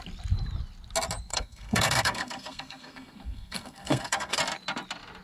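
A series of short knocks and rattles from a landing net holding a freshly caught black bass being lifted and handled against the side of an aluminium boat, the loudest clatter about two seconds in.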